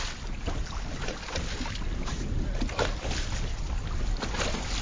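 Wind buffeting the microphone on open water: a steady low rumble with gusts, and short bursts of water noise against the boat.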